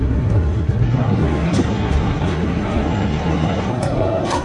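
Steady low rumble of car cabin noise, with a few light clicks and a sharp tick near the end.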